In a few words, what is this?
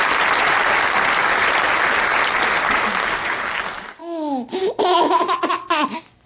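applause and laughter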